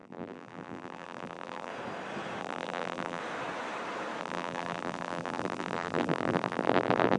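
Road noise of a car driving through town streets: a steady rush of tyres and wind, swelling briefly near the end.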